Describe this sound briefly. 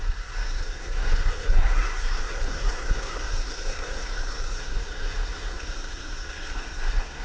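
Motorbike engine running steadily as it is ridden over rough paddock grass, with a constant low drone and wind noise on the microphone. A single sharp knock comes late on.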